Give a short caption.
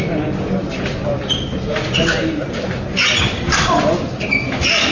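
Fencers' shoes squeaking and stamping on the stage piste during épée footwork and lunges: a scattered run of short squeaks and sharp stamps.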